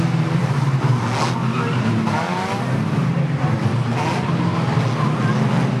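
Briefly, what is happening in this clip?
Several banger racing cars' engines running hard as they race round the track.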